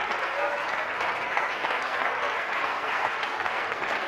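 Audience applauding: many people clapping steadily without a break.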